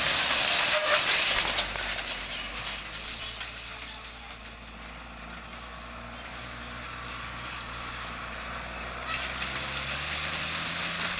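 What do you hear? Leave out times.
Case IH MX135 tractor's diesel engine running under load while pulling a hay rake.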